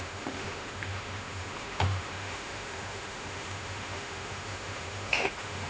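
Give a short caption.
Diced chicken sizzling in a frying pan with a steady hiss while a spatula stirs it, knocking and scraping against the pan now and then.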